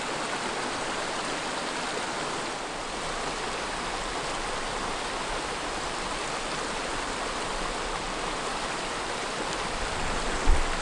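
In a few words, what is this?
running water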